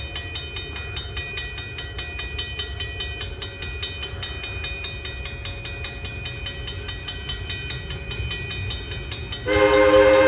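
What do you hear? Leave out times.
Air horn of a 1940-built diesel locomotive, a chord of several notes, sounding two long blasts for a grade crossing.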